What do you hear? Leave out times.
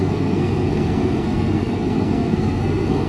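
SNCB class 27 electric locomotive standing at the platform with its cooling fans and blowers running.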